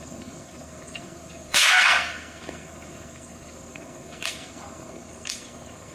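A single .22 Long Rifle gunshot about one and a half seconds in: a sharp crack with a short fading tail. Two much fainter sharp cracks follow about a second apart.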